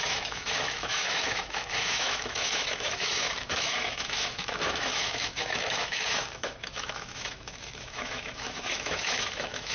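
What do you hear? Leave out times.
Loose steel screws, nuts and small metal parts clinking and rattling as a hand stirs through them in a metal tray, searching for M5 screws.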